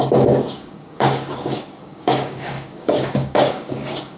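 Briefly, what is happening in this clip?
Wooden spoon folding thick chocolate cake batter in a stainless steel pot.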